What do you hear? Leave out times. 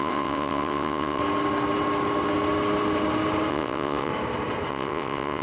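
Sur-Ron X electric dirt bike under way: its motor and chain drive give a steady whine of several tones that slowly rise and fall in pitch with road speed, over a rush of noise, with a couple of brief bumps.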